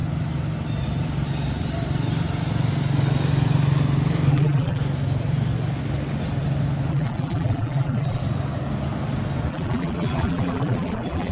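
Steady low engine hum over a wash of outdoor background noise. The hum fades out about nine and a half seconds in.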